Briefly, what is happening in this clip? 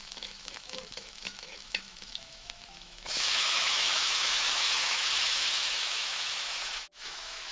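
Tofu frying in hot oil in a pan.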